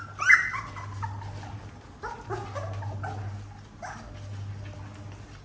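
Young puppies whimpering and yipping as they crowd their mother to nurse: short high cries that slide in pitch, the loudest about half a second in, then a cluster of them around three seconds. A steady low hum runs underneath.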